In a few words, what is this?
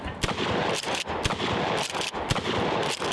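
shotgun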